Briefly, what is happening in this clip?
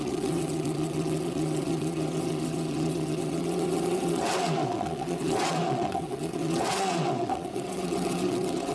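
2014 Kawasaki ZX-6R's inline-four engine idling through a Lextek VP6 aftermarket silencer, blipped several times.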